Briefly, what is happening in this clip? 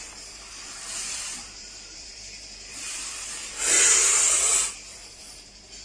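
A man breathing hard through repetitions of a seated barbell overhead press.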